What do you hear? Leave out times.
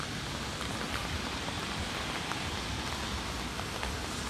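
Steady rain falling on a city street, an even hiss with scattered faint drop ticks.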